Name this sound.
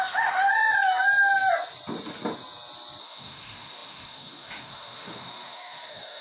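rooster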